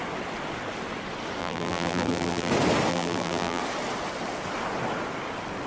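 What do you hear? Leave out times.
Small waves breaking on a sandy beach.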